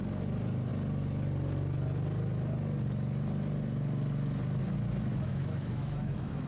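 Porsche 718 Cayman GT4 RS's naturally aspirated 4.0-litre flat-six idling steadily through its upgraded exhaust as the car creeps backwards.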